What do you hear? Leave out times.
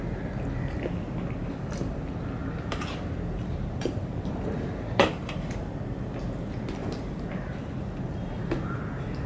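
A hand mixing rice and fish curry on a steel plate: soft wet squishing.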